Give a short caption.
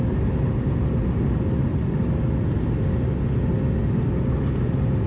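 Steady cabin noise of an Airbus A220-300 in flight, heard from a window seat: a low rumble of engine and airflow with a faint steady hum above it.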